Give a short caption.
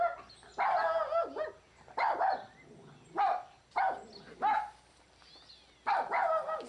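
A run of animal calls.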